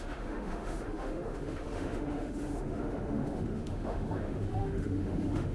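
Indistinct chatter of several voices in a small room over a low steady hum.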